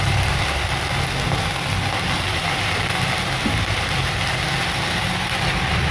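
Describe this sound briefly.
Chopped cabbage, onion and potato frying in a little hot oil in a kadai: a steady, soft sizzle with a few faint ticks, over a low steady hum.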